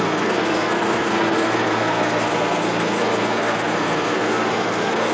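Multi-head automatic template sewing machine running steadily, its sewing heads stitching along the template plates.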